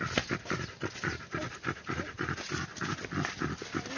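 Beagle panting in quick, even breaths.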